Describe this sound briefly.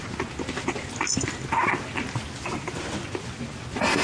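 Chihuahua puppies playing, with short scattered puppy yips and grumbles among clicks and rustling on fleece bedding.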